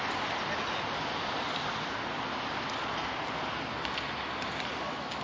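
Steady rushing outdoor background noise that eases slightly, with a few faint ticks about halfway through.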